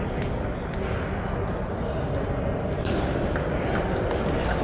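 Table tennis rally: the ball clicking off the paddles and table, the sharpest hit about three seconds in, over a steady gym room hum.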